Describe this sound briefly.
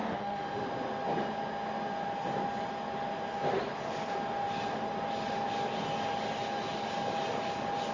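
Electric train heard from inside the carriage while running at speed: a steady rumble with a steady high tone throughout and irregular clicks from the wheels over the track.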